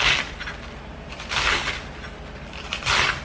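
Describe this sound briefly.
A chef's knife chopping cucumber and shiitake mushrooms on a plastic cutting board.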